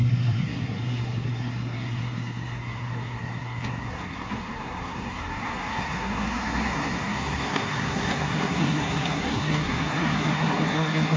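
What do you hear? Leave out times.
Class 68 diesel locomotive passing close.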